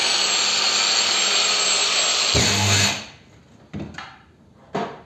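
A PROCRAFT PW 1100 ES 125 mm angle grinder with a wire cup brush runs steadily at speed. About two and a half seconds in it gives a short harsh burst under load and cuts out as its overload protection stops the motor, then winds down quickly. Two light clicks follow.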